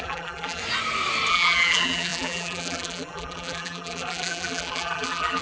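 A children's rotating amusement ride running: a steady hum under drawn-out high squeals that rise and fall, one every second or so.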